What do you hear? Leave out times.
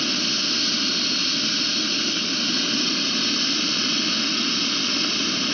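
A police helicopter's turbine engine and main rotor running steadily on the ground, with a high turbine whine over the rotor noise.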